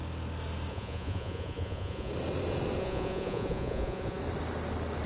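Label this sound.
vehicle engine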